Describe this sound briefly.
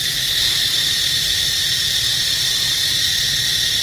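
Insects droning in a steady, continuous high-pitched chorus.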